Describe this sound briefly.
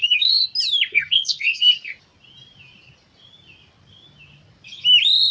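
Male oriental magpie-robin singing.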